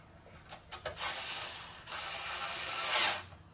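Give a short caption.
Hand work on a metal computer chassis.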